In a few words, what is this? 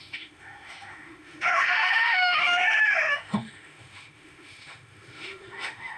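rooster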